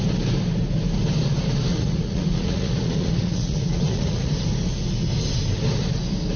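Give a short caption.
Container wagons of a long freight train rolling past.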